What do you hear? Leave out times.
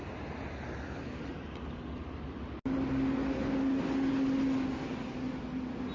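Outdoor road-traffic noise, a steady rush of passing cars.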